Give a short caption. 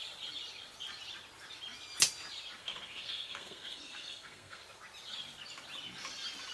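Sharp knocks and clatter of split bamboo slats being handled and fixed onto a bamboo chicken coop wall.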